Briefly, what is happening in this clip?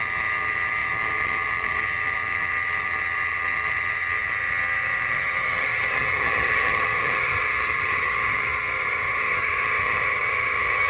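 Racing hydroplane's engine running at high revs, heard from on board: a steady, loud, high-pitched engine note.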